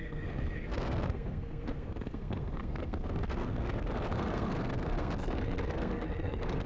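Wind buffeting the microphone of a camera riding in a moving vehicle, over the steady rumble of the vehicle and its tyres on the road.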